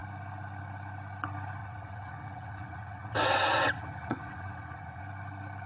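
Barn owl chick giving one short, rasping hiss of about half a second, midway. A faint click comes shortly before and just after it, over a steady low hum.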